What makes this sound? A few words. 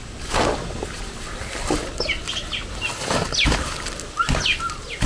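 handling noise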